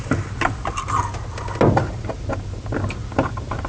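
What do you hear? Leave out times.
Scattered plastic clicks and knocks as a refrigerator ice maker is handled and fitted back against the freezer's inner wall.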